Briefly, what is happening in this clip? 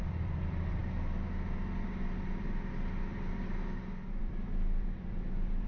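Versatile 405 tractor's diesel engine running steadily, heard from inside the cab as the tractor drives across the lot towing a disc.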